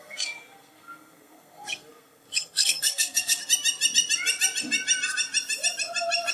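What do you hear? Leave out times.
Hamerkop giving its rollicking, laughing 'kyik-kyik-kyik' call.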